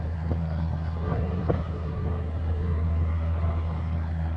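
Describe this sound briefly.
Diesel excavator engine running steadily through a house demolition, with a few sharp knocks and cracks.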